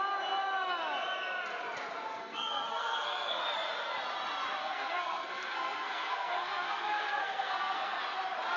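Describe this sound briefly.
Boxing arena crowd shouting and cheering, a loud, dense mass of overlapping voices that runs on without a break.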